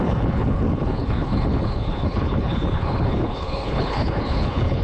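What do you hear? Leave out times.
Passenger train coach running along the rails, heard from its open door: a loud, steady rumble of wheels on track.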